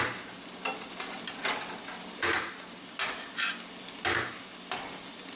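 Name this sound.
tongs and pan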